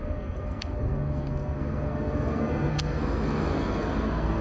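A steady low motor hum that strengthens about half a second in, with two sharp clicks.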